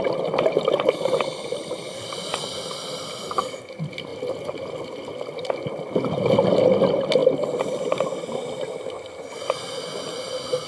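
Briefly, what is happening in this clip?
Scuba diver breathing through a regulator: a hiss on each inhale alternates with the rush of exhaled bubbles. Slow, regular breaths, with five bubbling exhalations.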